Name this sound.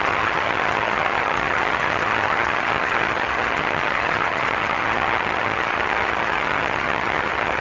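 audience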